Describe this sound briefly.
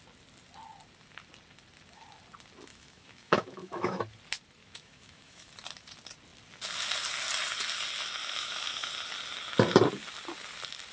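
A few quiet clinks and knocks of tongs and tableware.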